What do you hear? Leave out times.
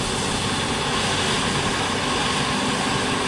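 Diesel engines of heavy MAN TGS 40.440 trucks running at a low, steady pitch, growing steadily louder as the trucks approach.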